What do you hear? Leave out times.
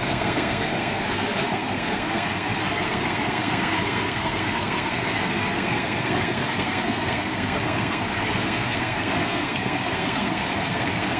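Railway ballast cleaning machine at work: steady heavy machinery noise mixed with stone ballast being dug and poured back onto the track.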